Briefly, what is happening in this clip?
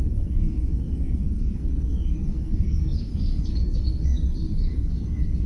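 A steady low rumble.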